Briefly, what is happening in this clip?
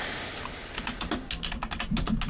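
A string of light clicks and taps.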